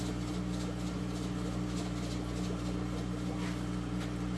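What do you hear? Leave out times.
A steady low electrical hum, like aquarium pumps, with faint scraping and ticking as a Flipper Edge Max magnetic algae cleaner is slid over the acrylic aquarium wall.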